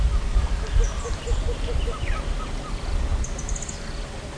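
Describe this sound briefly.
Birds calling over an uneven low rumble: a quick run of about six short notes, a few higher notes and two brief bursts of high chirps.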